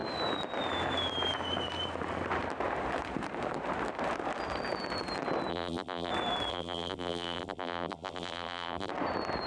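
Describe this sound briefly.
Fireworks and firecrackers going off all around in a constant crackle of bangs.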